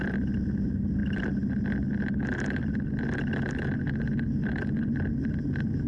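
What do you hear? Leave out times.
A car driving, heard from inside the cabin: a steady engine and road hum whose pitch rises slowly, with many small ticks and rattles scattered through it.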